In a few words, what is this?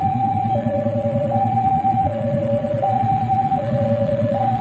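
level crossing alarm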